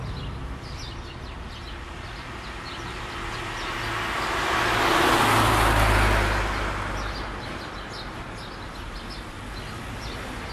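Outdoor traffic ambience: one vehicle passes, swelling and fading away about five and a half seconds in, with faint bird chirps.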